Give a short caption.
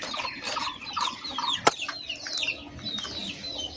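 Chickens clucking, mixed with many short, high, falling chirps.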